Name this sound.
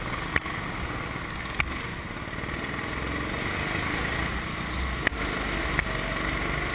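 kart engine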